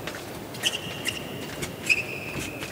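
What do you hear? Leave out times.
Fencing shoes squeaking on the piste during footwork.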